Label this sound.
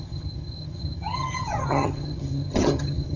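kitten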